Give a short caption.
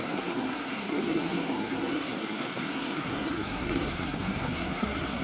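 Steady drone of aircraft engine noise with a constant low hum, and a low rumble that swells and fades.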